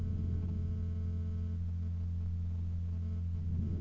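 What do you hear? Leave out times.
Loud, steady electrical hum with a stack of fainter steady buzzing tones above it, unchanging throughout.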